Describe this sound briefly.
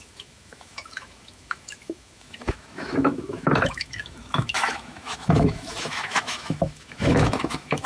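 Rusty cast-iron vise parts knocking against a plastic tub in a series of separate clunks, with dripping and splashing of the distilled vinegar they are soaking in.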